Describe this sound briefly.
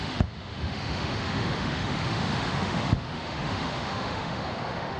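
Surf washing up on a sandy beach, swelling and ebbing in long waves. Several sharp bangs of distant fireworks bursting cut through it.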